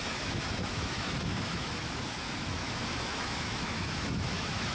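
Hurricane wind and driving rain: a steady rushing hiss, with heavier gusts swelling in the low end now and then.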